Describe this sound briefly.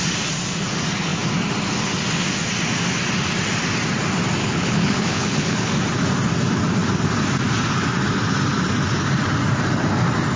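Cessna A-37 Dragonfly's twin turbojet engines running as the jet taxis.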